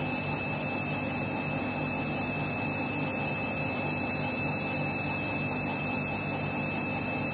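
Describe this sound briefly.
Front-loading washing machine running steadily, a motor hum with a high whine over it.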